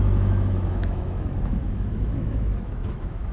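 Street traffic: a steady low rumble of road vehicles with a few light sharp ticks, easing slightly near the end.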